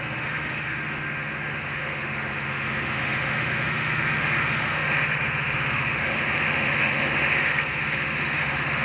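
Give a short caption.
Approaching diesel freight train: the locomotive engine's steady low drone grows louder as it nears.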